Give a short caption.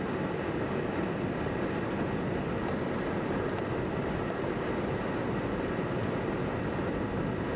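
Steady rushing noise inside a vehicle, largely the defroster blower and the cooling fans on the power inverters, with a few faint ticks scattered through it.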